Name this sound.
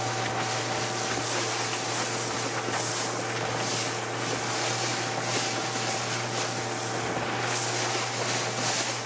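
motorboat engine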